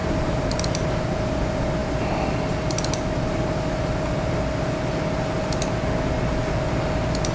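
Computer mouse clicks, mostly quick double-clicks, in five short clusters a second or more apart, as folders are opened, over a steady faint hum.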